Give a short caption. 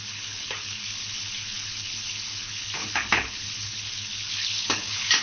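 Sliced onions sizzling in hot ghee in a metal pot, with the hiss of frying and a metal spoon knocking and scraping against the pot several times as they are stirred.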